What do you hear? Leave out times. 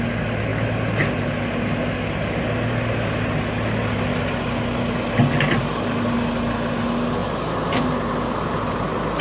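Diesel engines of a tracked excavator and a dump truck running steadily with a constant low hum.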